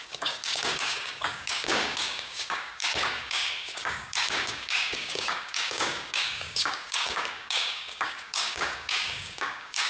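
A long table tennis rally: the celluloid ball clicking off rubber-faced rackets and bouncing on the table, a sharp tick every fraction of a second, kept up without a break.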